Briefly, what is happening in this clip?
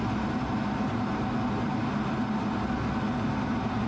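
Steady in-flight cockpit noise of an F-16 fighter jet: engine and rushing air heard inside the canopy, a constant drone with a strong low hum and a fainter higher tone.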